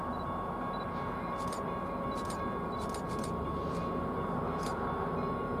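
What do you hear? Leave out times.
Distant diesel freight train approaching: a steady low rumble of the locomotives' engines, with a thin steady high tone and a few faint scattered clicks over it.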